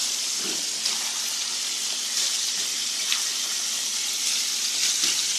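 Blackened shrimp frying in olive oil in a skillet: a steady sizzling hiss, with a few light clicks. The shrimp are cooked halfway.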